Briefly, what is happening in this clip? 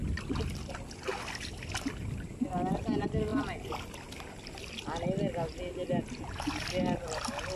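Water sloshing and lapping around a person wading chest-deep and groping through the water by hand, with a few small knocks.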